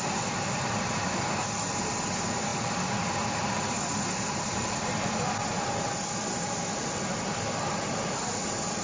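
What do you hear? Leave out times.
Full-servo automatic screen printing machine running: a steady mechanical hum and hiss with a constant high whine.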